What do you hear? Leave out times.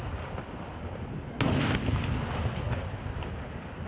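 Daytime fireworks shells bursting overhead.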